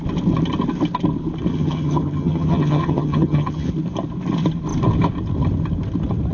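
Wind rushing over the microphone and water splashing along the hull of a small Bauer 10 sailboat under way, steady throughout with many small splashes and ticks.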